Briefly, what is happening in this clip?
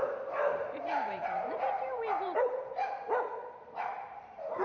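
Dogs barking and yipping in play, in quick, almost unbroken runs of short calls.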